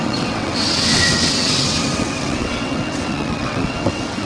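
Steady whirring of running machinery with a faint high whine. About half a second in, a hiss rises over it for about a second and a half.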